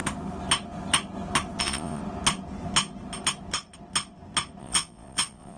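Hand hammer forging a small red-hot fire-welded steel billet on an anvil: a steady series of sharp, ringing blows, about two to three a second. The smith finds the steel surprisingly hard under the hammer.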